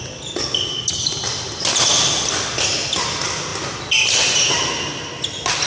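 Badminton rally: rackets striking the shuttlecock with sharp cracks every second or so, the loudest about one and a half seconds in, between short high squeaks of shoes on the court floor.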